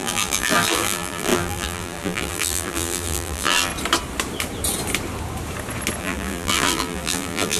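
Metal kitchenware clinking: a utensil and lid knocking against a large aluminium cooking pot, in scattered sharp clinks and taps, the loudest about half a second in and again about three and a half seconds in.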